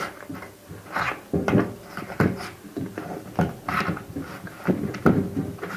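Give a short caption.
Dry edible clay cubes coated in nakumatt clay paste being crushed by fingers in a plastic box.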